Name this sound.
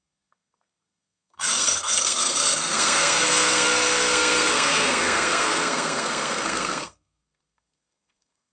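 model engine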